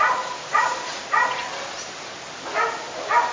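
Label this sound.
animal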